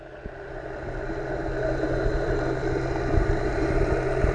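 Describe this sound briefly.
Boat engine droning steadily, heard underwater.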